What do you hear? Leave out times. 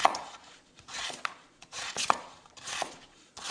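Chef's knife chopping raw potato into small cubes on a wooden cutting board.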